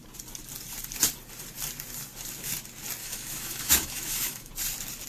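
Paper pompom flowers rustling and crinkling as they are pushed and adjusted by hand, with two sharp clicks, one about a second in and a louder one near four seconds in.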